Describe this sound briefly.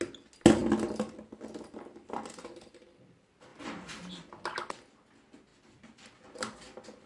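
Budgie pushing a small plastic ball around its cage floor.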